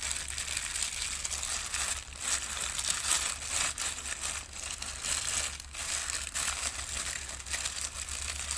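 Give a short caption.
A thin disposable plastic glove crinkling and rustling against a banana leaf as a gloved hand rubs and presses minced lemongrass and chili into a whole snakehead fish, with many small crackles throughout. Under it runs a steady low hum.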